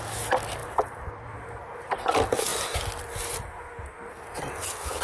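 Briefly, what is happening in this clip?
Clear plastic bottle covers being lifted off and set back over small pots, giving scattered crinkles and knocks of thin plastic.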